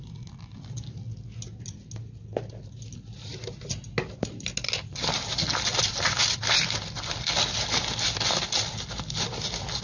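Large dry-edged leaves crinkling and crackling as hands rub oil around inside a bowl made of stacked leaves. A few scattered crackles at first, then a dense, continuous crackle from about halfway through.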